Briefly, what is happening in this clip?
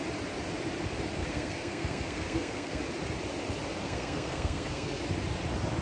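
Fast glacier-fed mountain stream rushing over rocks, a steady, even rush of whitewater.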